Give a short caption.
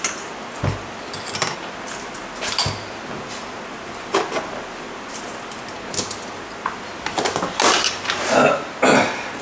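Cordless electric screwdriver driving screws into a two-stroke carburetor in two short runs, its motor pitch dropping as each screw seats, between light clicks of small metal parts being handled.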